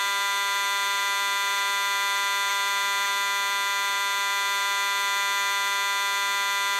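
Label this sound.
fire alarm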